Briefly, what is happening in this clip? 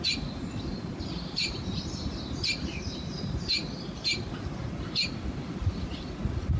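Barn swallow fledgling calling.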